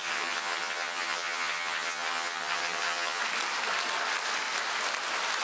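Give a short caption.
Concert hall audience applauding steadily, a dense, unbroken clapping.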